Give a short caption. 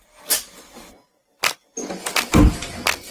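Hands unboxing a hair dryer and its attachments.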